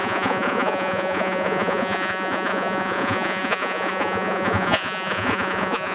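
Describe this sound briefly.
Ice hockey play in a rink: a steady scraping wash of skates on ice, with players' short shouts and a few sharp clacks of sticks and puck.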